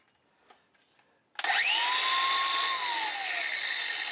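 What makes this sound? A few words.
angle grinder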